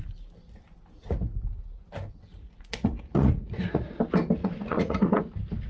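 Metal knocks and clunks as a CV joint is worked and knocked off the end of a car driveshaft on a workbench: a scattered run of sharp knocks with short ringing, thickest from about two and a half to five and a half seconds in.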